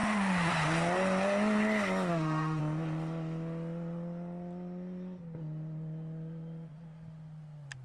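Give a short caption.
A Lada rally car's four-cylinder engine is worked hard, with tyres skidding and scrabbling as it slides through a slalom.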